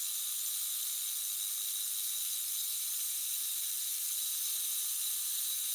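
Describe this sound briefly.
Deckel FP1 milling machine in horizontal setup cutting cast iron with an arbor-mounted cutter.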